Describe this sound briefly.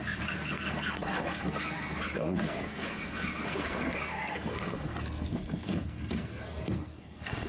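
Spinning reel being cranked to bring in a hooked fish, a dense rattling whir of the reel and line with handling noise.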